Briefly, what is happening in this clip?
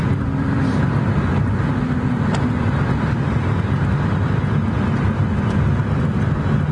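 Car driving at steady speed: a continuous low rumble of road and engine noise.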